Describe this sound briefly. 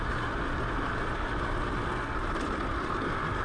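Trail motorcycle engine running as the bike is ridden along.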